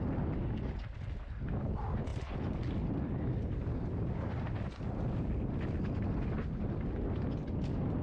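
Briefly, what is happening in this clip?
Wind buffeting the microphone over the rattles and knocks of a mountain bike bouncing down a rough dirt singletrack at speed.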